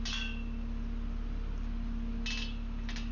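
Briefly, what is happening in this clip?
Skid loader engine running at a steady pitch, with several sharp metal clanks from the loader bucket and frame.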